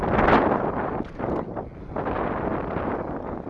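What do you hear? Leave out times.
Wind rushing over the microphone as a mountain bike descends a dirt trail at speed, with the tyres on dirt and short rattles and knocks from the bike over bumps. The rush swells and fades as the speed changes.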